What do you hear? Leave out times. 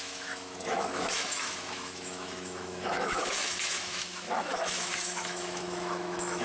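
American pit bull terrier working a springpole.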